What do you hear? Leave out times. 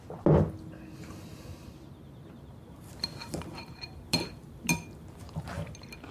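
Tableware sounds of someone eating at a table.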